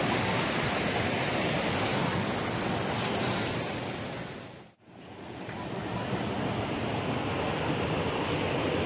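Steady rushing of flowing stream water. It cuts out sharply about four and a half seconds in, then fades back up.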